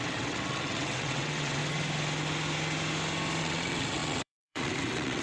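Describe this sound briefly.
Auto-rickshaw engine running steadily, heard from inside the open cab while riding, with road noise.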